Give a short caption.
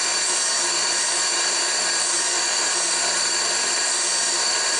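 Lisle No. 91000 drill bit grinder running, its wheel grinding the first cutting lip of a dull twist drill as the bit is fed slowly in: a steady high whine and hiss.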